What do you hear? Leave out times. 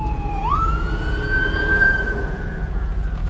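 Fire truck siren wailing, each cycle rising quickly and falling slowly, over the steady road rumble inside a moving car's cabin.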